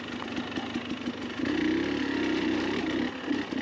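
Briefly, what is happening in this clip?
2021 KTM 300 XC-W TPI's 300 cc two-stroke single-cylinder engine running through an FMF spark-arrestor muffler.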